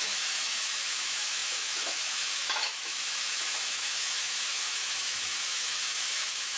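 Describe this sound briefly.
Shiitake and enoki mushrooms sizzling steadily in oil in a nonstick frying pan, with a few brief knocks as the pieces are turned and added.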